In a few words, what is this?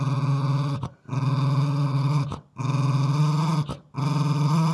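dog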